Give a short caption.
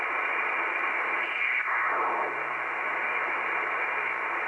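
Shortwave receiver in upper-sideband mode giving a steady band-limited hiss of static as it is tuned across the 11 MHz band.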